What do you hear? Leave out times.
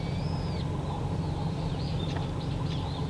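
Small birds calling: many short, high, arching chirps repeated throughout, over a steady low background hum.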